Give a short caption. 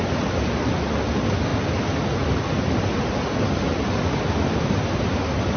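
A waterfall and the rocky stream below it running steadily: an even, unbroken hiss of falling and rushing water.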